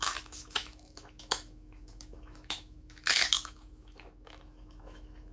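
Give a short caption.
Close-miked eating of cooked crab: irregular crunches and cracks as the shell is broken apart by hand and bitten, with chewing between them, over a faint steady hum.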